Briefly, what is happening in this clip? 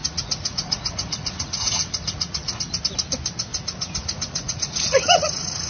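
Spinning lawn sprinkler on a garden hose.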